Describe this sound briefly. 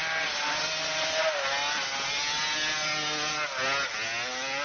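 Pro hillclimb motorcycle engine running at high revs up a steep dirt hill, its pitch rising and falling again and again as the rider works the throttle over the jumps.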